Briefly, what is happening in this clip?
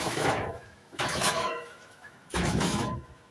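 Scrap metal clattering and crashing as it is handled and dropped, in a string of irregular crashes.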